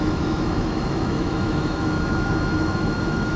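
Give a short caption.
Boeing 767-400 jet engine heard from inside the cabin during final approach and landing.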